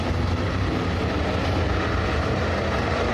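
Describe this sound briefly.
A pack of dirt-track stock cars racing, many engines running hard together at high revs. Their pitch rises and falls as the cars lift and accelerate through the turns.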